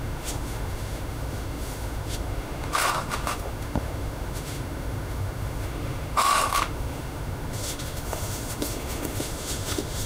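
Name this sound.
sewing clip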